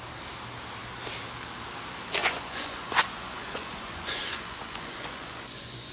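Steady, high-pitched insect trilling, with a few soft knocks. Near the end a louder high hiss cuts in abruptly.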